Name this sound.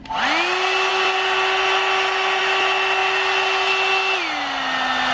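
hair dryer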